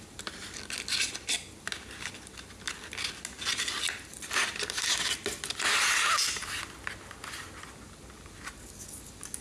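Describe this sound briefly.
Handling of a cardboard box of wax crayons and the crayons taken from it: several short bursts of scraping and rustling of cardboard and paper-wrapped crayons.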